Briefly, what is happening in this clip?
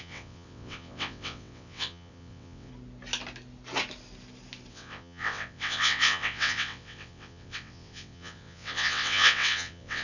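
Crankshaft pulley (vibration damper) of a BMW inline-six being wiggled and tugged on its hub by hand: repeated metallic clicks and several bursts of rattling. The damper is stuck and coming off slowly.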